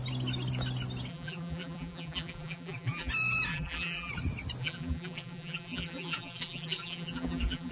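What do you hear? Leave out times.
Birds chirping and calling throughout.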